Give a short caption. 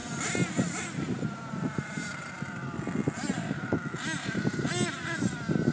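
Small two-stroke engine of a nitro/gas RC truck running at high revs, its whine rising and falling again and again as the throttle is worked.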